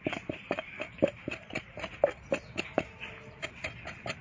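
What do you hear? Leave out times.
Stainless-steel tumbler rim scraping hair off a goat's skin.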